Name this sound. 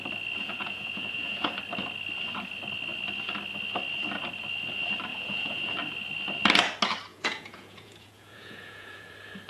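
toy washing machine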